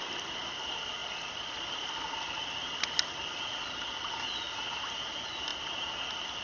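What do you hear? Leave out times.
Water running through and over a beaver dam of sticks in a ditch, under a steady high-pitched chorus of spring frogs.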